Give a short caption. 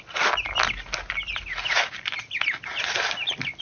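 Young broiler and Sasso chickens peeping continuously in many short falling calls, over the rustle and clatter of feed pellets being stirred by hand in a bowl.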